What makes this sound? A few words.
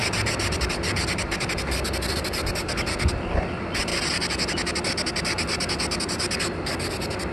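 spray can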